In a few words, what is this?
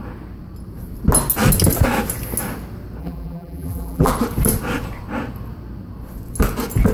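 dog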